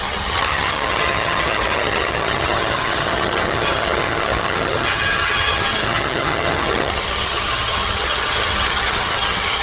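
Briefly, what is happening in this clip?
Sawmill saw running steadily with a constant hum, with three louder stretches as the blade cuts through timber.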